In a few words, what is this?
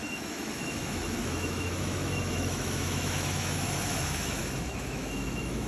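garbage truck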